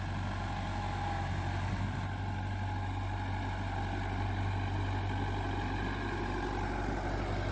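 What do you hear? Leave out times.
Diesel farm tractor engine running with a steady low note as it slowly pulls a trailer fully loaded with coconuts over soft, wet soil.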